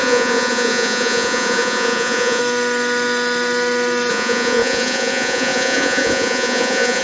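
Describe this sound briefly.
Motorcycle engine held at high, steady revs during a tyre-smoking burnout.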